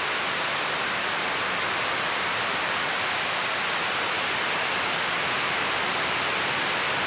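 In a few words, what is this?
rain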